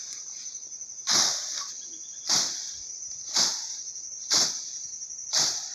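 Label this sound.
grass cutting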